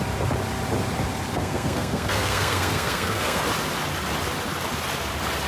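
A small boat's motor running underway, with wind on the microphone and water rushing past the hull. About two seconds in, the wind and water hiss jumps louder and stays up.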